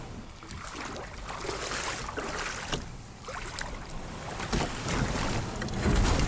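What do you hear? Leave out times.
Water splashing and sloshing around a kayak and its paddle.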